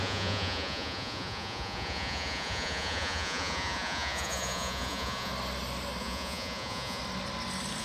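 Van engines running at low speed close by, a steady low hum.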